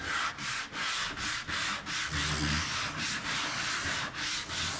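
Sandpaper rubbed by hand over a wooden cabinet door in quick back-and-forth strokes, about three a second, smoothing the grooves before lacquering.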